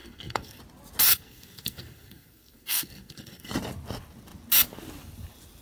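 Aerosol penetrating oil sprayed through a thin extension straw in three short hissing bursts, about a second and a half to two seconds apart, onto a corroded, seized pipe nut to loosen it.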